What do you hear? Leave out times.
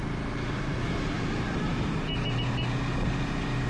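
Bajaj Dominar 400's single-cylinder engine running steadily under way, with road and wind noise.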